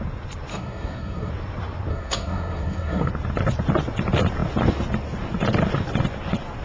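Airsoft gunfire: scattered sharp snaps, coming thicker and quicker in the middle.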